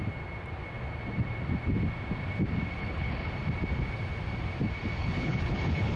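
Airliner engines running, a steady high whine over a deep, uneven rumble; the whine fades away near the end.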